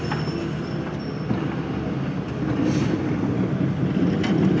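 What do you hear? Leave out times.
Heavy road-milling and paving machinery running steadily.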